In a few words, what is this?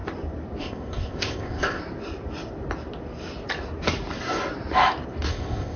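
hands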